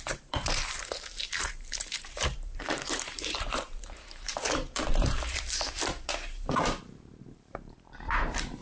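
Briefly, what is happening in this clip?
Clear slime being handled and mixed with gold glitter, gold beads and gold-leaf flakes in a glass baking dish: dense crinkling and crackling with many small clicks and squelches.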